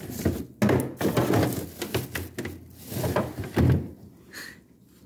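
Plastic freezer drawer being handled, sliding and knocking, with a series of thunks; the loudest come about half a second in and about three and a half seconds in.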